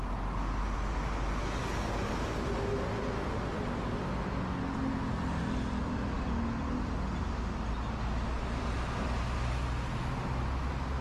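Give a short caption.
Steady traffic noise from a busy city road, with vehicles running past and a continuous low rumble.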